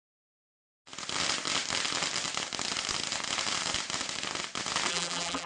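A string of firecrackers going off in a rapid, dense crackle that starts suddenly about a second in and keeps on without a break.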